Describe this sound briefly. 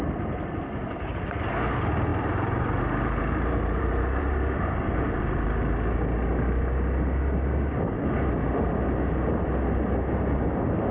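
Hero Xpulse 200T motorcycle riding along: its single-cylinder engine running under a steady, loud rush of wind on the camera microphone.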